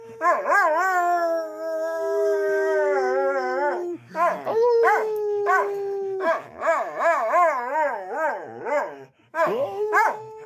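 Dog howling in long drawn-out calls whose pitch wavers up and down, with short breaks about halfway through and again near the end.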